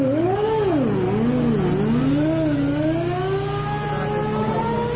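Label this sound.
motor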